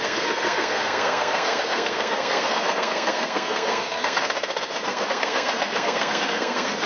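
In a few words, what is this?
freight train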